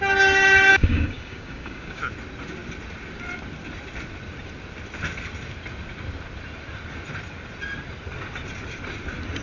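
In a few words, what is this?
steam whistle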